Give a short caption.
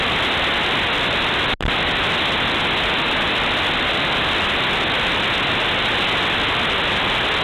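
Loud, steady static hiss that fills the whole sound track and covers everything else.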